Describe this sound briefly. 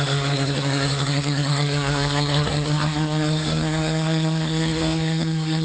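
MikroKopter multirotor drone's electric motors and propellers humming loudly and steadily in flight.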